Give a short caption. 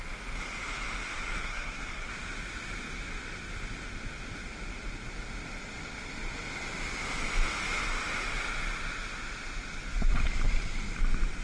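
Rough ocean surf washing up the beach, with wind rumbling on the microphone.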